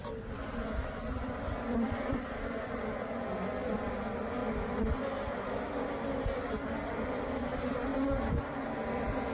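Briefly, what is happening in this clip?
Honey bees buzzing in a dense, steady hum at the entrance of their nest in a tree hollow.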